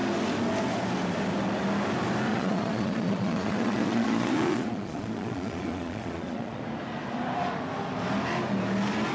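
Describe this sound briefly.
A pack of BriSCA F1 stock cars with V8 engines racing at full throttle through a bend on a shale oval.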